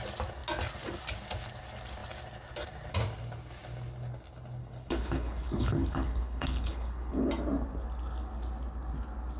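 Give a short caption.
Wooden chopsticks stirring noodles in a stainless steel pot, clicking and scraping against the metal now and then, over a low steady sizzle from the pot on the gas stove.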